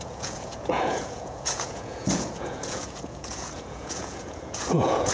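Footsteps crunching through dry leaf litter, about two steps a second, with a few louder knocks about one, two and five seconds in, the loudest near the end.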